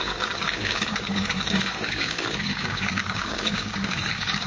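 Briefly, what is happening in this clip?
Handheld electric polisher with a foam pad buffing clearcoat on a motorcycle fairing, the audio sped up tenfold so the motor and pad sound like a steady high whine over a rushing hiss.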